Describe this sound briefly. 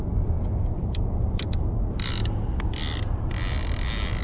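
Baitcasting fishing reel handled in its rod holder while a fish runs with the bait: sharp clicks.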